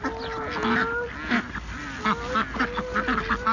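A flock of domestic ducks and geese calling over one another with many short, repeated quacks and honks, as they crowd in to be fed bread.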